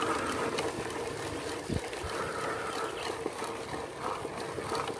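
Mountain bike climbing a paved road, picked up by a camera on its handlebars: a steady rumble of tyres and drivetrain with a few small rattles and clicks.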